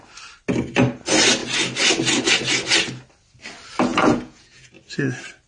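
Small homemade wooden sash plane with an O1 tool-steel iron taking a thin moulding shaving along a pine sash bar: one scraping stroke of about two and a half seconds, then a short scrape near the end. The pine's grain is tearing out under the cut.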